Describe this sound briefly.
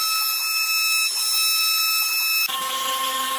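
CNC router's trim-router spindle running at high speed, a faint steady whine, as the bit cuts the outline of parts in a laminated wood board.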